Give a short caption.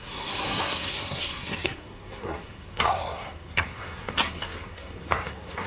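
Noisy slurping of hot coffee from small cups.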